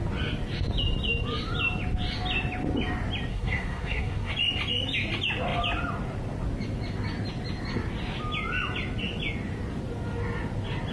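Common myna calling: a rapid run of short chirping notes mixed with a rising-then-falling whistle that comes back every few seconds. A thump about half a second in.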